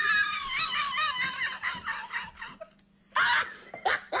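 High-pitched, squealing laughter that wavers up and down and dies away about two and a half seconds in, followed by a short loud outburst and a few clicks.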